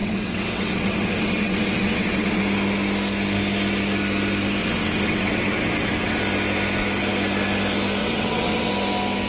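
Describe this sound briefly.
Cabinet table saw with a high-quality fine-tooth blade cutting through a melamine-faced particleboard panel. This is the full-depth pass, made with the blade about 10 mm above the board after a shallow scoring cut, a two-pass method for a chip-free edge.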